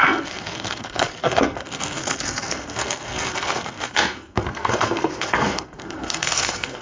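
Small clear plastic bag crinkling and crackling as it is worked open by hand, with many short sharp crackles.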